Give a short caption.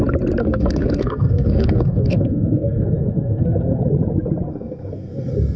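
Underwater water noise on a diver's camera: a steady low rush of water with irregular bubbling and gurgling swells as the diver swims and rises toward the surface.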